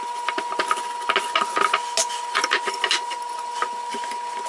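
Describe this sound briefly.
Thin wooden strips clattering and knocking as they are picked from a stack and set onto a plywood beehive cover, in bursts of quick clicks several times. A steady faint high tone runs underneath.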